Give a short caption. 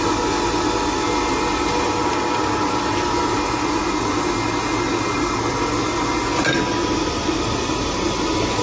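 Steady machine hum from a Polar 115 ED paper guillotine and its Knorr automatic down-loader running, with a faint steady tone over it. A few short clicks sound.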